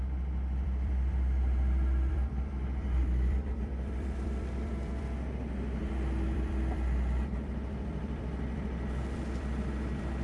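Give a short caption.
John Deere 325 skid steer loader's diesel engine running steadily with a deep drone, with a few short whines heard over it.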